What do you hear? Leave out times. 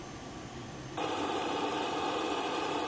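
Steady in-flight rumble of an Airbus A400M, heard from the cockpit.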